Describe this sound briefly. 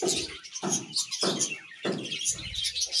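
A flock of budgerigars chattering and chirping without pause, with bursts of wing flapping as they scramble in a bunch of leaves.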